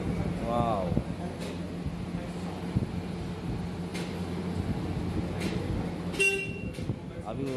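A steady low hum with background voices, and about six and a half seconds in a short, sharp horn toot.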